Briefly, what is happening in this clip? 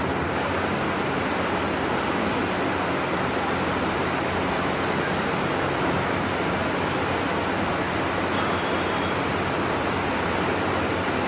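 Steady background noise of a large hall with no speech: an even hiss over a faint low hum.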